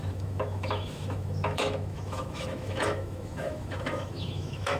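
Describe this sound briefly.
Hand tools and metal parts on a small lawnmower engine: scattered metal clicks and knocks as the carburettor is unscrewed and lifted off.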